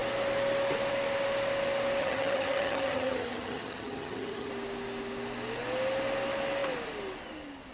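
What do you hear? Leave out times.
Titan T1400 compact canister vacuum running, a steady motor whine over the rush of air.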